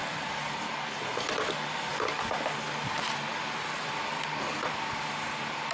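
A small cardboard box handled and set down on a tile floor. A cluster of sharp taps and clicks comes about one and a half seconds in, then a few single clicks, over a steady hiss.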